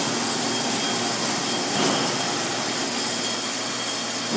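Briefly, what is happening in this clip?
Steady machinery noise of an industrial laundry running a Milnor continuous batch (tunnel) washer and its loading conveyor, with a faint high steady tone.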